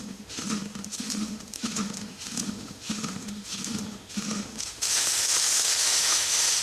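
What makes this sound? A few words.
furnace blower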